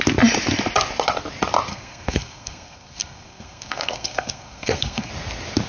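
A small plastic tub being handled and its lid taken off, giving scattered light clicks and knocks. The sharpest comes right at the start, with others about a second in and again around four and a half seconds in.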